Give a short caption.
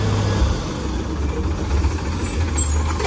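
An Autocar ACX garbage truck with a Rapid Rail automated side-loader body, its engine running with a steady low rumble.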